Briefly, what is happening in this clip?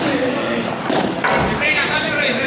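Padel ball struck by rackets and bouncing on the court, a series of sharp knocks at irregular intervals.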